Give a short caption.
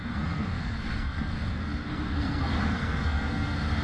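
Enduro dirt bike's engine running steadily at speed on a gravel road, heard from a camera mounted on the bike, with wind noise on the microphone.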